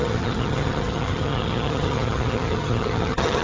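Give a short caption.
Honey bees buzzing in a steady hum around freshly installed hives, with a low rumble underneath.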